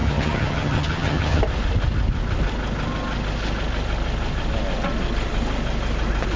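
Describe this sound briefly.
Steady low rumble with a faint murmur of people's voices.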